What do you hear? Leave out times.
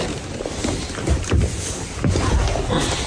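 Irregular knocks, thumps and rustling of gear being handled and moved around in the back of a truck under the camper shell.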